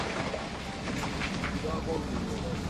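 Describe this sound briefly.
A low rumble from the collapsing tunnel, rock and debris coming down inside it.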